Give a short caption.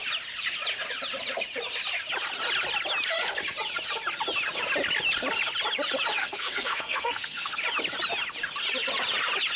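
Farmyard chickens.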